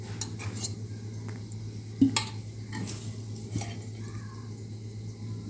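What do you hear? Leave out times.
Scattered light clinks of a spoon against a steel bowl.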